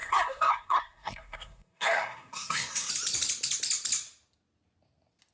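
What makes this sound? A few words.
kitten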